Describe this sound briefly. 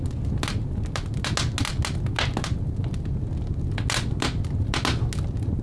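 Wood fire crackling.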